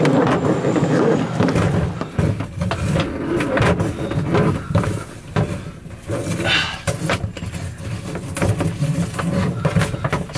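A water hose being fed and dragged through a hole in a compartment wall panel, rubbing and scraping with many knocks and clicks as it is handled. Near the end the handling noise stops.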